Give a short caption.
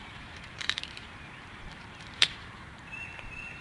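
Outdoor ambience: a steady hiss with faint, scattered bird chirps and occasional sharp clicks.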